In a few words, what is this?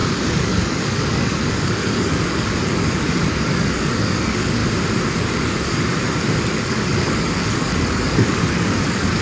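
rain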